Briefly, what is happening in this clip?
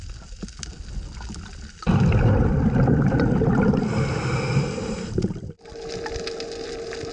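Scuba diver breathing through a regulator underwater: faint crackling and clicks.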